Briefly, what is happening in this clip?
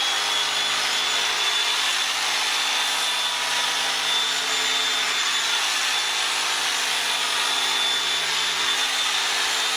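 Electric sheep-shearing clippers with a wide comb, switched on and running at a steady high whine with a rough hiss over it as they cut through the fleece.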